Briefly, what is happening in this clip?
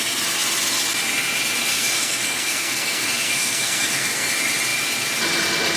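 A drill press spins a wooden pipe blank while sandpaper is held against it, with a dust-extraction vacuum running at the work.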